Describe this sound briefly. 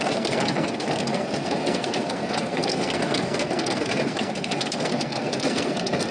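Rain and hail pelting a car's roof and windows, heard from inside the car: a dense, continuous patter full of sharp clicks from individual hits.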